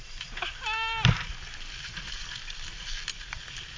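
Wind rumbling on the microphone, with one short bleat-like call about a second in that ends in a sharp thump.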